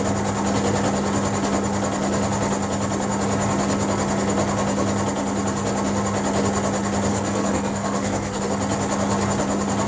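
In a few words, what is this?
milling machine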